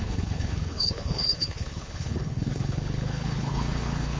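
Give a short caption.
Motorcycle engine running steadily while riding.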